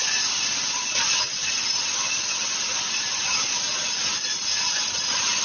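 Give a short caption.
Vertical band sawmill blade ripping timber into boards.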